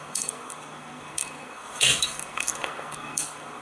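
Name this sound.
pliers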